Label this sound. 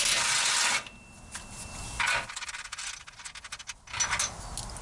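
impact gun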